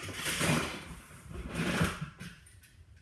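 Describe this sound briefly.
Handling noise close to the microphone.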